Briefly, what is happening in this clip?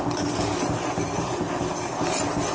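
Steel spoon stirring black sesame seeds in a steel pan, scraping and clinking irregularly against the metal.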